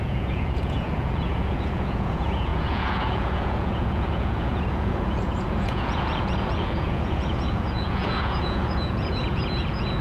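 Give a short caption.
Low steady rumble of a CSX diesel locomotive approaching in the distance, under evening insects chirping in short repeated bursts.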